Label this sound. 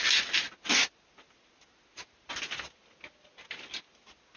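movement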